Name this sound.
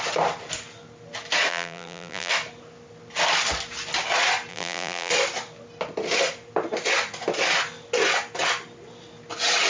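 trowel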